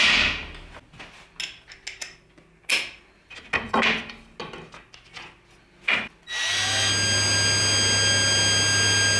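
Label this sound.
wood strips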